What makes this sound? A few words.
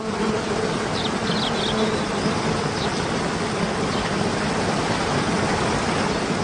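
waterfall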